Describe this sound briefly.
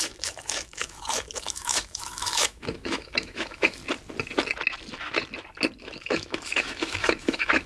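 Close-miked bites and chewing of crispy fried McDonald's chicken nuggets and breaded cheese sticks, a steady run of crunches and crackles with wet chewing between bites.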